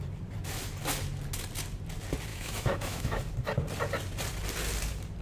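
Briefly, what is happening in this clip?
Tissue paper rustling and crinkling as sneakers are unwrapped and lifted out of a cardboard shoebox, with a couple of knocks from the shoes and box.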